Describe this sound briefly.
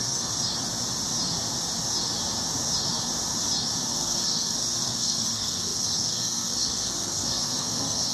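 Steady high-pitched chorus of insects, with a faint recurring pulse.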